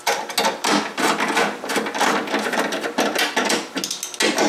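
Screwdriver working a screw on a Triumph Spitfire's steel inner door panel: a run of uneven metallic clicks and scrapes, with a cluster of sharper clicks near the end.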